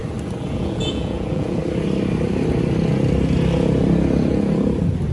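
A motor vehicle's engine passing close by in street traffic. It grows louder over a couple of seconds, then eases off near the end.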